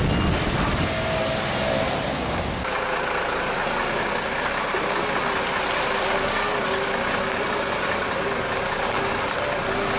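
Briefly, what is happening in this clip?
Heavy diesel truck running steadily.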